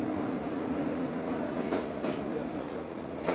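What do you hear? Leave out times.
Izu Hakone Railway electric train running on its line, heard from inside the cab: steady wheel-on-rail rumble with an electric whine that falls slowly in pitch, and irregular knocks as the wheels pass over rail joints. The train is nearing the Shuzenji terminus.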